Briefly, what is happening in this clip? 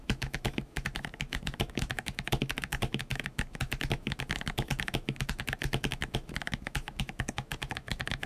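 Typing test on a KBD67 Lite R2 mechanical keyboard with Blueberry Lemon frankenswitches (Outemu Silent Lemon housings, Outemu Blue stems, click jacket and two-stage 62 g springs) under MT3 keycaps. A fast, dense run of non-clicky tactile keystrokes bottoming out.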